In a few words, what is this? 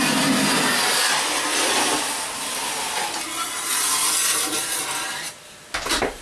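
drywall knife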